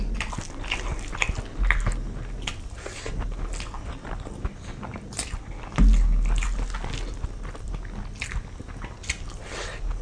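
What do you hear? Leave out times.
Close-miked chewing and biting of spicy khichdi and gobi pakoda (battered cauliflower fritters) eaten by hand: many small wet clicks and crunches, with a few low thumps.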